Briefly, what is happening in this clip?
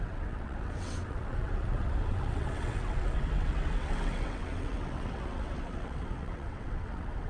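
Street traffic.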